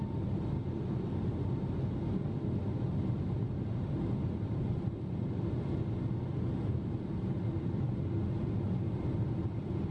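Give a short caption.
Boeing 777-300 turbofan engines spooling up for takeoff, heard from inside the cabin.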